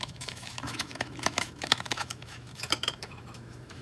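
Thin pink foil wrapper crinkling and tearing as it is picked and peeled open by hand, a run of irregular small crackles.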